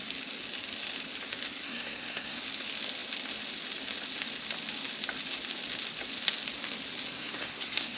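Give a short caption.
Shredded mozzarella sizzling on the hot plates of Dash mini waffle makers: a steady hiss dotted with small crackles.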